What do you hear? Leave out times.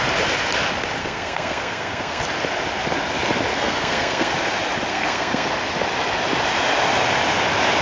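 Sea surf washing against a rocky shore: a steady rushing hiss, with light wind on the microphone.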